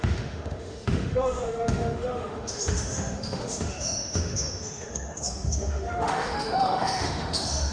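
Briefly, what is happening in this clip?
A basketball bouncing on a hardwood gym floor during play, with sneakers squeaking and players and spectators calling out, all echoing in a large gym.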